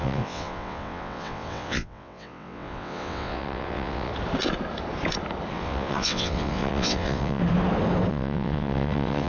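Handling of a spinning rod and reel: several sharp clicks and taps, the loudest about two seconds in, over a steady outdoor rush of moving water and air.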